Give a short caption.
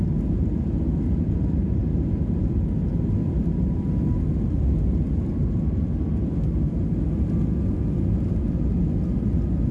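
Steady low roar of an Airbus A320 heard from inside the cabin: engine and airflow noise.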